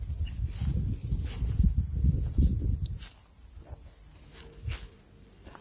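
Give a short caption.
Gusty low rumble of wind on the microphone, with footsteps and rustling in dry fallen leaves.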